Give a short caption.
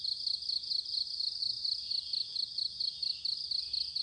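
Field crickets chirping steadily in a fast, even pulsing trill.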